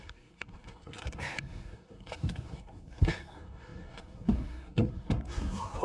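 Irregular knocks and thumps of fishing gear and a gaff being handled against a small aluminium boat's hull and deck. Near the end a wavering pitched sound starts up.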